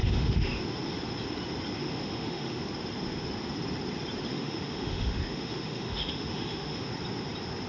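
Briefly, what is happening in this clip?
Outdoor bush ambience: a steady high insect drone over a low rumbling haze.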